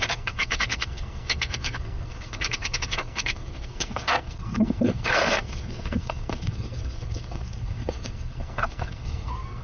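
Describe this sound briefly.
Kitchen handling sounds during food preparation: scattered sharp clicks and taps of items on the counter.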